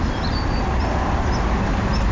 Kaliningrad, Russia, standing at submarine
Museum of Oceans, standing at russian submarine
Kaliningrad, Kaliningradskaya oblast, Russia, 8 June 2019, 19:25